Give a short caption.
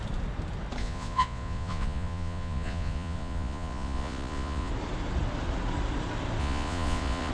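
City street traffic with a steady low rumble of car engines idling at a stop.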